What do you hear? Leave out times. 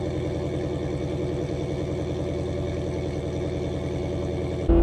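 Shelby GT350's 5.2-litre flat-plane-crank V8, breathing through Kooks headers and a catted competition exhaust, idling steadily with an even, rapid pulse.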